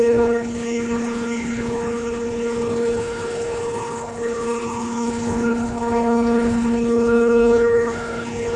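Whine of a CNC wood router's 9 kW HSD air-cooled spindle as it cuts a wooden door panel. The steady pitch has overtones that swell and fade with the cutting load, and it dies away about a second before the end.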